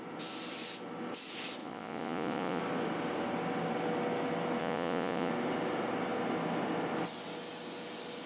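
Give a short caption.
Compressed-air paint sprayer hissing in long bursts, cutting out and starting again several times as the trigger is released and pulled to control the flow. A steady machine hum with a constant pitch runs underneath.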